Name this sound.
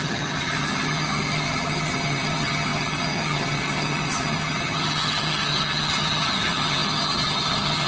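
gas torch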